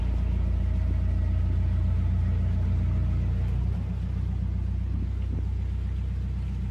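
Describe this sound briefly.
Narrowboat's diesel engine running under way with a steady low note.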